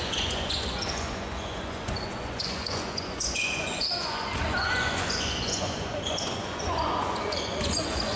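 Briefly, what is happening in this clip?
Basketball game in a large, echoing sports hall: a basketball bouncing on the hardwood court, sneakers squeaking on the floor, and players calling out to one another.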